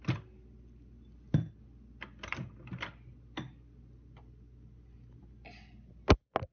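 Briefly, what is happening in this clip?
Scattered light clicks and knocks as a dish is handled at a microwave, over a steady low hum.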